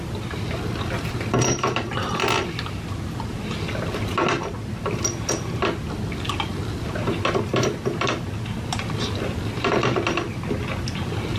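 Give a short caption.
Close-miked sounds of taking pills and drinking: scattered mouth clicks, swallows and straw sips, with small taps of cups and containers on the table, over a low steady hum.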